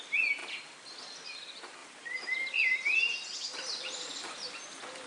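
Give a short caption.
Red-vented bulbul calling.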